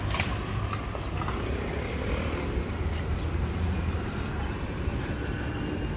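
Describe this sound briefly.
City street traffic noise: a steady low hum of vehicles with no single event standing out.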